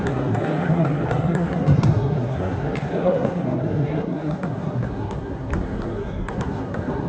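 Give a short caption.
Table tennis balls clicking off bats and tables at irregular intervals, from several tables in play around a large hall, over background talk.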